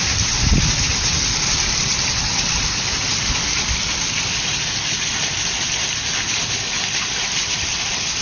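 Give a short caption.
A steady, even hiss like light rain.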